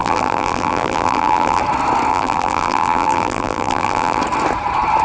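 Toy truck engine drone, a steady whirring hum that climbs a little in pitch and starts over every two to three seconds as the toy dump truck is pulled along.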